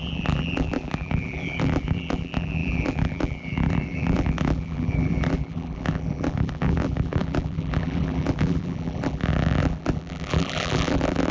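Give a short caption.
Pyro Group Europe Italian Power 1 compound fireworks cake firing in rapid succession.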